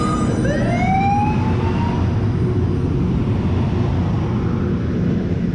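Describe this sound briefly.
ARTC Loram rail grinder train passing close by: its diesel engines running and its wheels rumbling on the rails, loud and steady.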